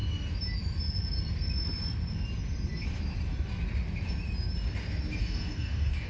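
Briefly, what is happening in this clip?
Union Pacific freight train of covered hopper cars and boxcars rolling past, a steady low rumble with on-and-off high-pitched wheel squealing.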